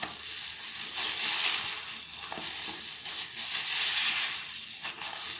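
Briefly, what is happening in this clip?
Hands squeezing and kneading a soap-soaked sponge in thick suds.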